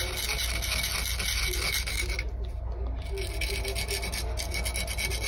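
Steel knife blade scraping across the coarse side of a sharpening stone oiled with mineral oil, being sharpened with steady strokes. The scraping stops briefly a little before halfway through, then resumes.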